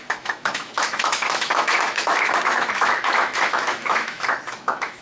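Audience clapping. A few scattered claps thicken into steady applause about a second in, then taper off near the end.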